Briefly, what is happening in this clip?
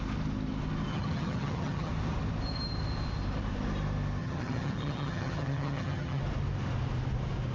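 Yamaha XSR155's 155 cc single-cylinder engine running through its stock exhaust while riding, with wind and road noise. The engine note rises and falls as the bike speeds up and changes gear.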